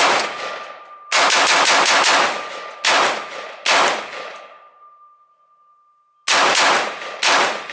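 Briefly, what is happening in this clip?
Noveske Gen 4 Infidel AR-15 in 5.56, with its Flaming Pig flash and blast suppressor, firing about a dozen shots.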